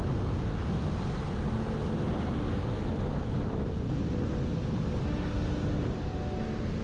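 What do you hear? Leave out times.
Wind buffeting the microphone over the steady rush of surf breaking on a sandy beach.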